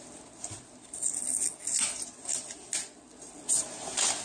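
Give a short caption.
A small test-strip packet being torn open and handled by hand.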